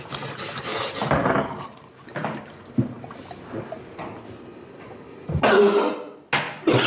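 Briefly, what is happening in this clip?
A man retching and gagging, with coughs and heaving breaths, in irregular bursts with pauses between them.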